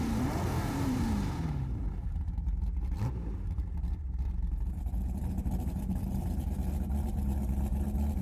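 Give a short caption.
Ford GT40's straight-piped V8 exhaust, loud: a few quick throttle blips, a steadier stretch.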